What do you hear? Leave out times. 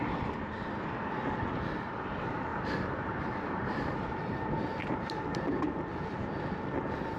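Road traffic driving past on the bridge roadway beyond the concrete barrier: a steady rush of tyre noise that slowly fades.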